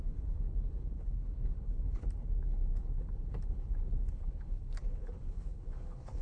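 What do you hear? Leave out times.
A car driving slowly, heard from inside the cabin.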